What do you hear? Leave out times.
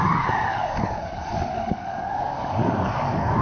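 Wind rushing over a camera on a moving kiteboard rig, with a wavering high whistle running throughout and the board hissing and slapping over choppy water.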